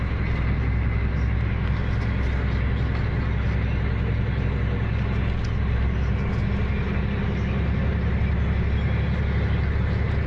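A steady low engine drone and road noise, heard inside the cab of a vehicle driving along a snow-covered road.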